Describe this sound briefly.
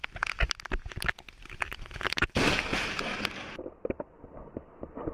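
Storm wind and rain crackling against the camera microphone.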